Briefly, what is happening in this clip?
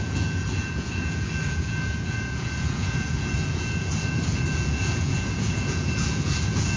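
Freight cars rolling past on steel rails: a steady low rumble of wheels on track, with scattered clicks as the wheels cross rail joints.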